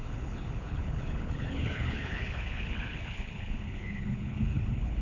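City traffic heard from a moving motorbike: a steady engine and road rumble with passing cars. A hiss swells and fades around the middle.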